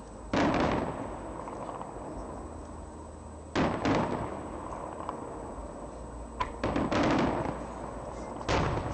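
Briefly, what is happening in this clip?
Aerial firework shells bursting overhead one after another.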